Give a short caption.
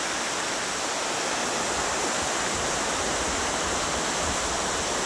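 Steady rushing of a waterfall and its mountain stream, an even, unbroken wash of water noise.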